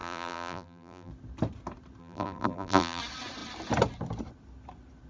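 DeWalt cordless impact driver running with a steady motor whine that dips slightly in pitch and stops about half a second in. A string of sharp clicks and knocks follows.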